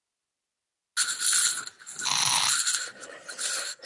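Rustling and rubbing noise on an earbud headset microphone, in three short bursts after a second of dead silence.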